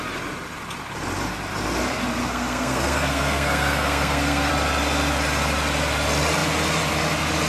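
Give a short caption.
Foton wheel loader's diesel engine running as the loader drives and maneuvers.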